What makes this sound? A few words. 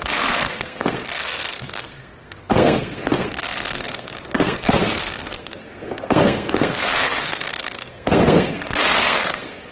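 fireworks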